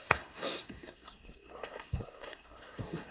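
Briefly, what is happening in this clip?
Close-up mouth sounds of a person eating boiled beef off the bone and rice: biting, chewing and wet smacking with many sharp clicks and crunches throughout.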